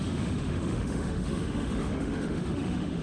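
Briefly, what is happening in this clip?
Freight train cars rolling past: a loud, steady rumble of steel wheels on rail, with scattered clicks as the wheels cross rail joints.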